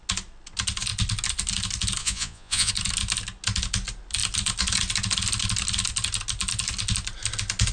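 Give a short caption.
Typing on a computer keyboard: a fast, continuous run of key clicks with a few brief pauses.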